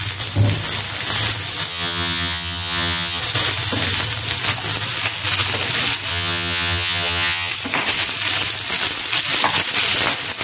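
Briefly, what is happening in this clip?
Ripe red chillies frying in hot oil in a nonstick pan: a steady sizzle with a dense, fine crackle. A ladle stirs them now and then.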